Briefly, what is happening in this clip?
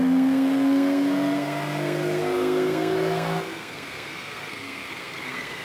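Hyundai Tiburon's 2.7-litre V6 running hard under wide-open throttle on a chassis dyno during a power pull.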